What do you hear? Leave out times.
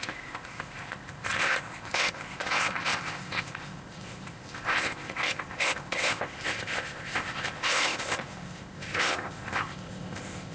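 Patterned scrapbooking paper being torn by hand and handled, in a series of short, irregular rips and rustles.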